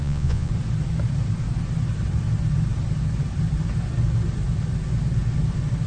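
Steady low rumble of background room noise with nothing else standing out.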